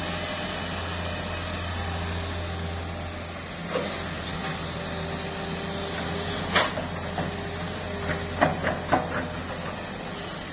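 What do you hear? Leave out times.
Hitachi hydraulic excavator working: its diesel engine runs steadily under a low hum, with pitches that rise and fall as the hydraulics dig and swing.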